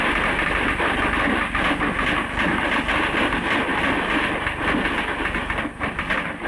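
Fast typing on an electric typewriter: a dense, continuous clatter of key strikes that grows gradually quieter toward the end.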